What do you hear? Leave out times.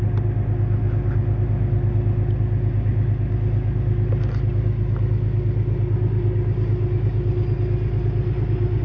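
Metro-North GE Genesis diesel locomotive hauling a passenger train towards the listener, its engine a steady low drone over the rumble of the train.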